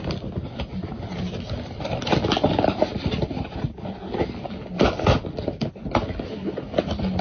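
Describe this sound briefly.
Toy packaging being opened by hand: crinkling and tearing of cardboard and plastic, with scattered clicks and knocks.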